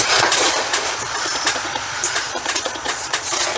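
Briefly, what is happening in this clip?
Metal knocks and clinks of the gears and axle shaft of an opened Peerless MST transaxle being handled by hand.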